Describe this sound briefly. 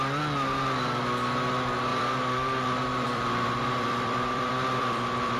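Global Drone X183 quadcopter's electric motors and propellers whining steadily as heard through its own onboard camera.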